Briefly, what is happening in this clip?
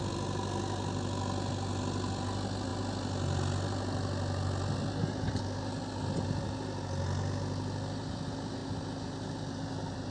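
Diesel engines of a JCB backhoe loader and a John Deere tractor running steadily at a low, even note.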